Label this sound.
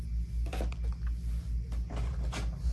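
trading cards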